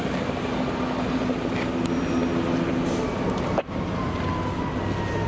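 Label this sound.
siren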